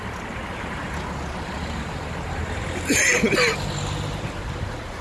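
Steady low outdoor rumble, like wind and distant traffic, under a quiet crowd. A short vocal sound, a brief word or cough, comes about two and a half seconds in.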